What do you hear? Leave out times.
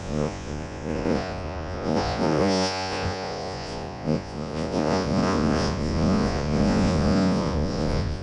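Enduro dirt bike engine revving up and down repeatedly, close to the rider.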